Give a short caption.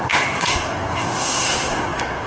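A cooked lobster's shell being cracked open.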